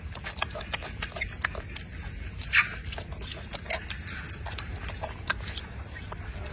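A golden snub-nosed monkey chewing fruit: quick, irregular wet clicks and smacks, with one louder sharp sound about two and a half seconds in.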